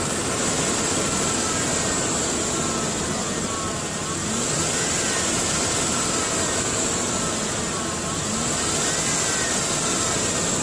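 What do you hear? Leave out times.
A 2004 Ford F-150's engine running just after being started.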